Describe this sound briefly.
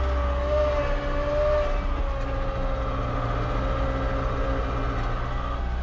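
Skid steer's diesel engine running hard, heard from inside the cab, with a whine that rises and falls in pitch as the machine maneuvers.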